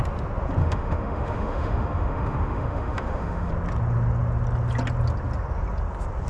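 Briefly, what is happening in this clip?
Wind buffeting the microphone as a steady low rumble, with scattered light clicks and taps from handling a spinning rod and reel.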